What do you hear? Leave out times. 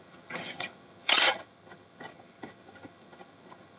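Tabletop handling noises: a light rustle.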